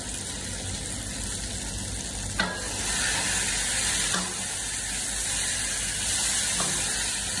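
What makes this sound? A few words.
frying pan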